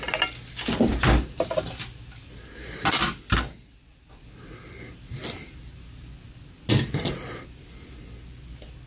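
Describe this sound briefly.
A router's circuit board and its plastic housing being handled on a workbench.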